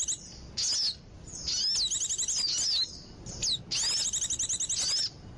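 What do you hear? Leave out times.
Lure recording of small songbird calls.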